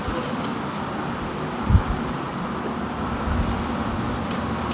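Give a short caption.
Steady roar of glass-studio furnaces and glory-hole burners.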